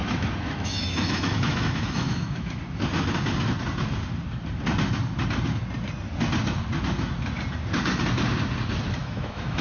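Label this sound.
freight train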